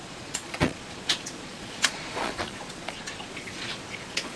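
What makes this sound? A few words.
paper envelope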